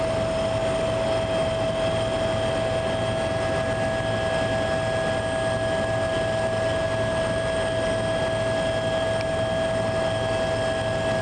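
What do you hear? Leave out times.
Helicopter in cruising flight heard from inside the passenger cabin: a loud, unbroken engine and rotor drone with a constant whine over a low hum.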